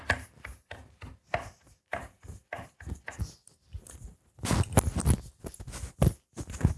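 Chef's knife rapidly mincing garlic on a wooden cutting board: a quick series of sharp knife taps on the board. The chopping drops off to almost nothing about halfway through, then comes back louder and denser.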